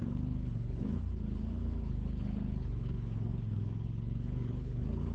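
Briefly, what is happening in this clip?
Honda Pioneer 1000-5 side-by-side's engine running through its HMF aftermarket exhaust, the engine note rising and falling as it climbs a rocky trail. A few knocks and rattles come from the machine jolting over the rocks.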